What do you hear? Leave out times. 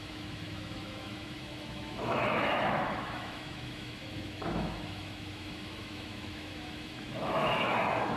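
Thermwood C-40 CNC router running with a steady hum and a held tone.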